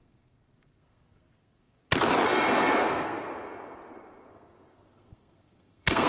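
Two shots from an RIA VR80 12-gauge semi-automatic shotgun, about four seconds apart, each followed by a long echo rolling away over a couple of seconds; the second shot comes near the end.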